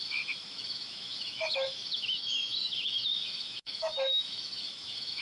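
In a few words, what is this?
ground-cuckoo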